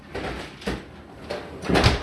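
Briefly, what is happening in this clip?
Kitchen handling noises: a string of separate knocks and clunks as things are moved and set down, about eight in all.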